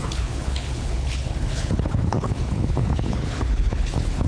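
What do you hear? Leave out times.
Steady low rumble of room noise on the microphone, close to wind noise, with a few faint ticks.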